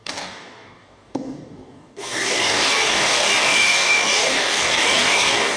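Handheld electric air blower switched on about one and a half seconds in: its motor whines up to speed and runs with a loud rushing hiss for about four seconds, blowing dust out of smoke detector parts. Two sharp knocks come before it.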